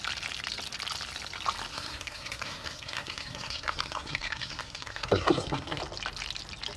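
Hot oil crackling and sizzling in a metal wok-style pan over a wood fire, a dense steady crackle, with a brief louder clunk about five seconds in.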